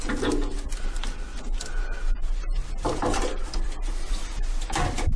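Handling noise of gloved hands working a drain hose and its clamp off the condensate neutralizer inside a Noritz tankless water heater: scattered clicks and knocks of plastic and metal, the sharpest about five seconds in. A low steady hum runs underneath.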